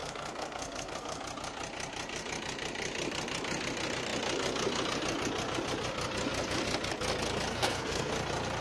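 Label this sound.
tractor engine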